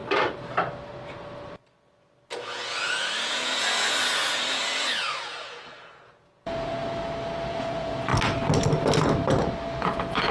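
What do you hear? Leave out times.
Woodworking shop sounds in quick succession. Light knocks come first.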